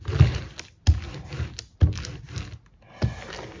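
Ink brayer rolled back and forth over an inked collagraph plate, in strokes about a second apart.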